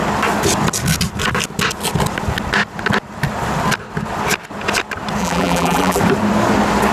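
Large kitchen knife chopping sweet potato on a wooden cutting board: a quick, irregular run of sharp knocks as the blade strikes the board. About four and a half seconds in, the chopping stops and a steady hiss takes over.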